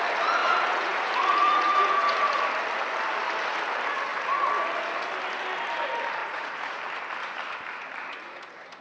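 A large audience applauding, with a few cheers rising above the clapping. The applause dies away over the last few seconds.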